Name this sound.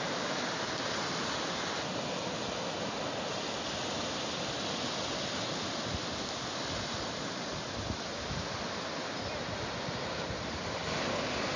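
ocean waves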